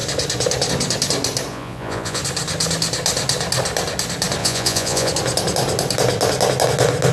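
Black marker pen scratching on paper in quick short strokes as a small area is shaded in. There is a brief pause about one and a half seconds in, and the strokes come faster and louder near the end.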